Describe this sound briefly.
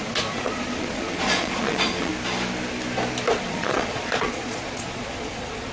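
Clear plastic figure packaging crackling and clicking as it is handled and pulled apart, in sharp separate snaps.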